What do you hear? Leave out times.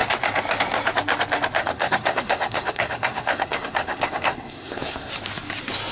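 Ink cartridge for an Epson F2100 DTG printer being shaken by hand.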